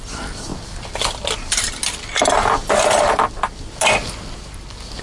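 Hard plastic model-kit parts clicking and clattering as they are handled and set down on the work mat, in an irregular string of knocks that is busiest in the middle with one sharp click near the end.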